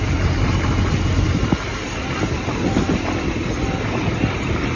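Yamaha MT-09 Tracer GT's three-cylinder engine running at low revs on a descent, with the tyres crunching over a loose gravel road and scattered small knocks and ticks from the stones.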